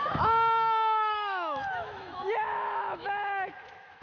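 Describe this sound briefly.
Volleyball being played in an echoing sports hall: several sharp smacks of hands striking the ball and the ball hitting the floor.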